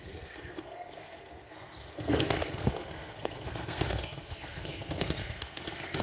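Domestic fantail pigeons flapping their wings and cooing, growing louder about two seconds in with a run of sharp wing flaps.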